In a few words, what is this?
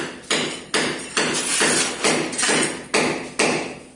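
hammer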